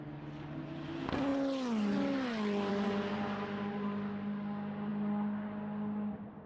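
Time-attack race car passing at speed, its engine note dropping in pitch as it goes by about one and a half to two and a half seconds in, then running on steadily at the lower pitch as it moves away. A brief sharp crack comes just before it passes.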